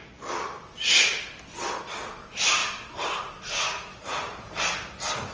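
Actors doing a diaphragmatic breathing exercise: a regular series of sharp, forced breaths, a little under two a second, each a short hiss.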